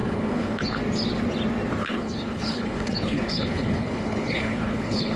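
Outdoor background: a steady low hum with faint, short high chirps and two sharp clicks, about one and two seconds in.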